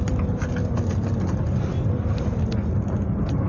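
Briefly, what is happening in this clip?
Steady rumble of a long-distance bus's engine and tyres on the road, heard from inside the cabin while cruising, the engine note drifting slightly up and down.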